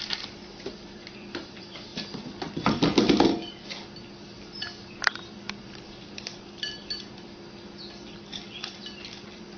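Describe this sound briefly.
Cats' dry-food bowls clinking and knocking on a tiled floor, many scattered clicks over a steady hum.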